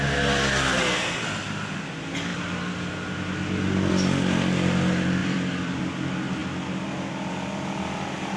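A motor vehicle engine running, revving up about half a second in and rising again around the middle before settling to a steady run.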